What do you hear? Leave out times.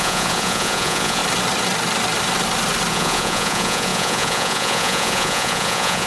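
Small-factory metalworking machinery running steadily: a dense mechanical din with several steady hums.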